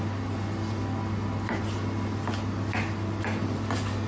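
Chef's knife cutting vine tomatoes on a plastic cutting board: about six sharp knocks of the blade hitting the board, spaced unevenly, the loudest about three seconds in. A steady low hum runs underneath.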